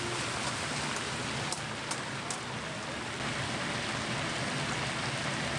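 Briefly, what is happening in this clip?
Rice-flour-coated mini blue crabs deep-frying in a wire mesh basket of hot oil: a steady, dense sizzle of bubbling oil.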